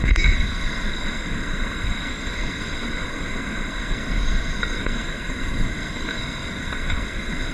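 Low steady rumble on a handheld camera's microphone while walking a rainforest trail, with one sharp knock about half a second in and a few fainter clicks later.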